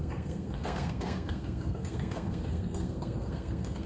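Epson ET-15000 inkjet printer running steadily as it prints an alignment page. A few sharp clicks about a second in, then lighter scattered taps, come from computer keyboard keys.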